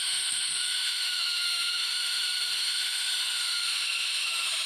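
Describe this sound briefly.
Corded handheld electric drill boring a bolt hole into a wooden frame member.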